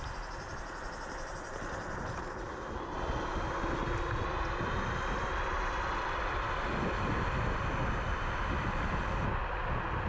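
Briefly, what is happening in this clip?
Bluetran Lightning 72V electric scooter in motion: a steady rush of wind on the microphone and tyre noise, with a faint high whine.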